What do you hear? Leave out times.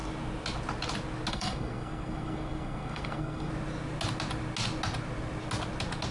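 Computer keyboard keys tapped in short, irregular clusters of a few strokes each, over a steady low hum.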